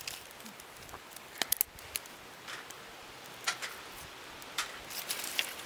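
Sharp snaps and crackles of dry twigs being broken by hand and fed into a small wood fire in a titanium cone stove. There is a quick cluster of cracks about one and a half seconds in and a run of small clicks near the end.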